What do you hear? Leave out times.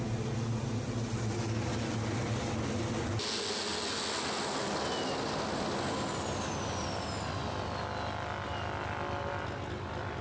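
Garrett TPE331-6 turboprop engine running on the ground.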